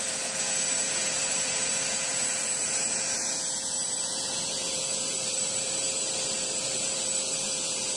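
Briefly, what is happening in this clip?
Small home-built gas turbine engine running steadily on its trolley test rig: a constant high whine over a dense rush of noise.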